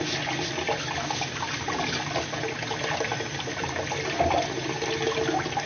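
Water splashing and running in a kitchen sink as live string-tied crabs are washed by hand in a plastic basin of water, with occasional small knocks of shells against the basin.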